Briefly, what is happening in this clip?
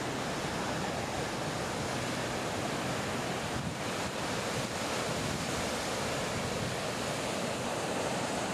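Sea surf breaking and washing over a rocky shore.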